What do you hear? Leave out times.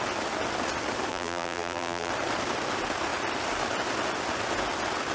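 Rain from a sudden summer shower falling steadily, an even hiss that holds throughout.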